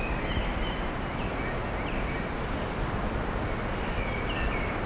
Innsbruck, vogelweide, Waltherpark, Österreich - Frühling im Waltherpark/vogelweide, Morgenstimmung
walther, park, vogel, weide, vogelgezwitscher, autoverkehr, stadtgeräusche, singende vögel, winterzeit gegen 5:44, waltherpark, vogelweide, fm vogel, bird lab mapping waltherpark realities experiment III, soundscapes, wiese, parkfeelin, tyrol, austria, anpruggen, st.